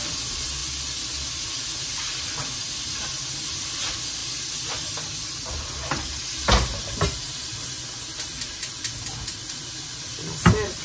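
Peppers sizzling in an oiled frying pan on a gas burner. Sharp metal clunks come about six and a half seconds in, as the pan is moved and set down on the grate, and again near the end, with a run of light clicks in between.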